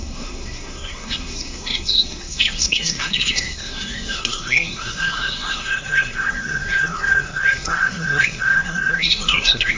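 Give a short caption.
Several birds chirping and calling in quick, overlapping bursts.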